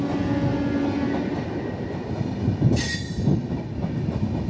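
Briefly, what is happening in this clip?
An Indian Railways WAP-7 electric locomotive sounding its horn as it comes in.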